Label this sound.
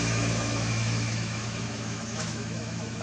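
car engine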